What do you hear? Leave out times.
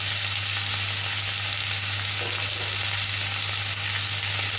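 Sliced cabbage, capsicum and carrot sizzling steadily in hot oil in a non-stick kadai.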